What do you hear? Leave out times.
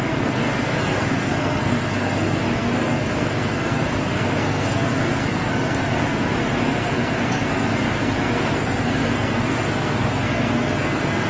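Loud, steady machinery din with a fast, even low rumble that does not change, typical of a ship's engine room with machinery running.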